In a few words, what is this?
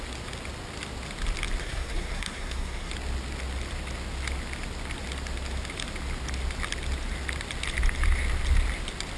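snow on camera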